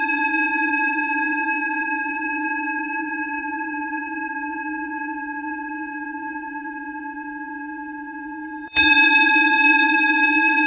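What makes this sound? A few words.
singing bowl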